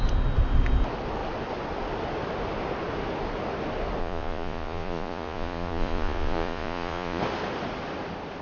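Wind buffeting the microphone under the last words of speech, then a steady wash of surf and wind at the shore, fading out near the end.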